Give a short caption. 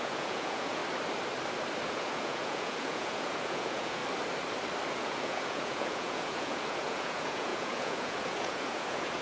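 Waterfall pouring down onto rock: a steady, unbroken rush of falling water.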